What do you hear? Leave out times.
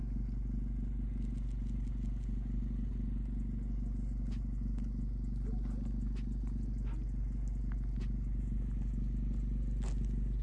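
Engine idling steadily, a low hum with faint scattered clicks over it.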